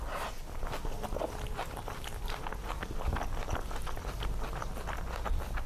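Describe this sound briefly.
Close-miked eating sounds of someone eating rice and curry with their fingers: chewing and wet mouth smacks, a run of irregular small clicks.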